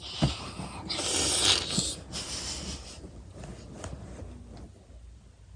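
Rustling movement noise close to the microphone, loudest for about a second and a half near one and a half seconds in, with a small click before it, then fading to faint room tone.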